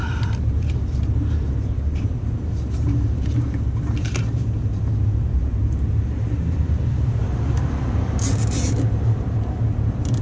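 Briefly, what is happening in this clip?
A steady low rumble runs throughout, with a few short clicks and rustles of hands fastening wire ties onto the cables.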